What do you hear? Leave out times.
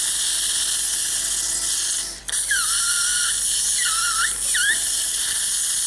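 Dental implant surgical handpiece drilling into the jawbone through a metal guide sleeve: a loud, high-pitched whine with hiss.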